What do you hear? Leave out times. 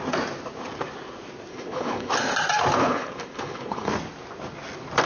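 Plastic retaining clips of a 2003 Honda Civic's front door panel popping loose as the panel is pried off the door with a clip tool, with scraping and creaking of the plastic trim between the pops.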